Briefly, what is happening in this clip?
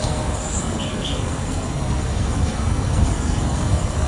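Small birds chirping and calling around a garden-style feeder.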